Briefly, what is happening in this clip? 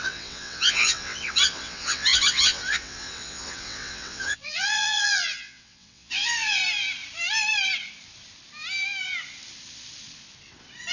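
Bird calls in three short cuts.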